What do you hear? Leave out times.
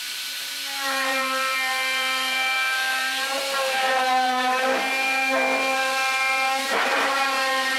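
A handheld electric metal-cutting tool cuts a traced line through aluminium sheet. After a brief rustle of the sheet.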